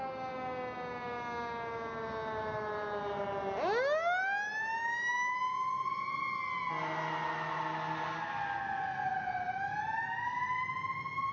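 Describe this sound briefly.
Fire engine siren on a code 3 run: it rises quickly to a high pitch.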